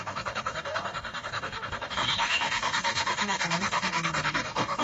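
Yellow Labrador retriever panting rapidly with its tongue out, the quick even breaths growing louder about two seconds in.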